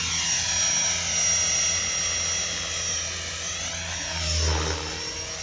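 Align 500 electric RC helicopter flying: a high motor whine with rotor blade noise, its pitch sweeping down and back up as the helicopter lifts off and manoeuvres. It swells louder for a moment just under five seconds in.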